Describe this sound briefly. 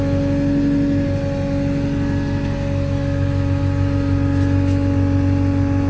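Diesel engine of a Caterpillar CW34 pneumatic-tyred roller running at a steady speed while the machine works, heard from inside its cab: an even low hum with a constant drone over it.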